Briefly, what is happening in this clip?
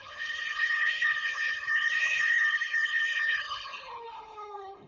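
Silver tabby cat yowling in three drawn-out calls.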